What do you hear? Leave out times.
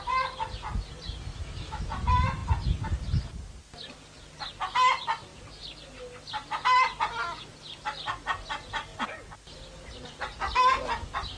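Chickens clucking in short bursts, several times over.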